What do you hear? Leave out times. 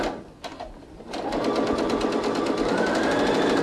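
Electric home sewing machine stitching the first stitches of a new seam, with the thread tails held back to keep the thread from nesting. A brief noise comes first.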